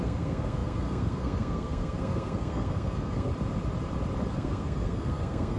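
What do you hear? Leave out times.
Steady engine and propeller drone with rushing airflow, heard inside the cockpit of a single-engine light aircraft in flight.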